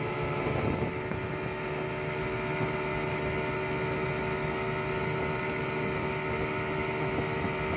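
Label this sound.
outboard motor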